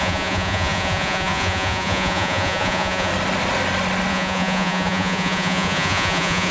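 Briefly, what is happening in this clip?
New Holland T7 farm tractor's diesel engine running steadily under load, a loud, low, even drone, as it drags a weight-transfer sled along the pulling track.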